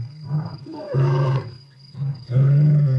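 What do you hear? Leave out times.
Lions roaring.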